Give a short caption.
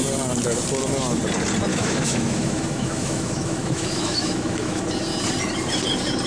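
Inside a single-deck bus, GAL MEC6.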